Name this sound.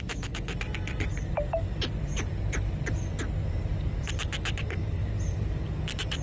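animal call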